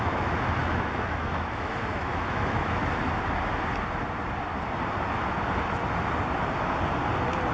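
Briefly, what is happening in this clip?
Steady road traffic noise, a continuous rush with no breaks.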